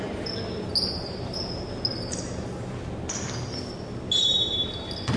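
Basketball shoes squeaking on the hardwood court in short, high-pitched chirps, one longer and louder about four seconds in, with a single sharp knock shortly before the end.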